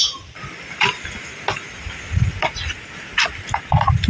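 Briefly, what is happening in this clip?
Metal spoon clicking and scraping against a plastic bowl as raw chicken pieces are stirred in a milky marinade.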